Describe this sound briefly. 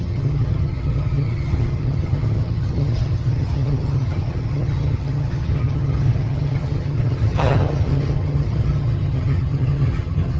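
Slow manifest freight train's cars rolling past: a steady low rumble that grows slightly louder.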